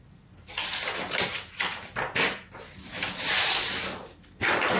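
Oil pastel and fingers rubbing and scraping on drawing paper in a series of strokes, starting about half a second in, with a few sharp clicks as the sticks are handled.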